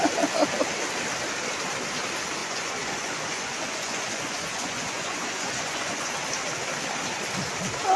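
Heavy rain pouring down steadily, an even hiss of rain falling on a paved patio and garden.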